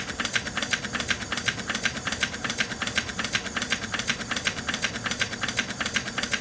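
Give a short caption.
Stuart Twin launch model steam engine, a reversible twin-cylinder, running on compressed air.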